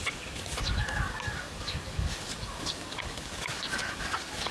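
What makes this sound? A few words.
knife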